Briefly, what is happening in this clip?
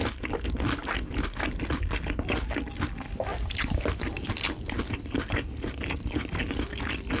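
Close-miked crunching and chewing of a breaded, deep-fried mozzarella cheese stick, with many crisp crunches in quick succession.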